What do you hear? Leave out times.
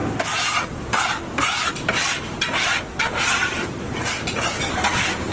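Freshly hand-cut kalguksu noodles being tossed and shaken on a floured board by gloved hands.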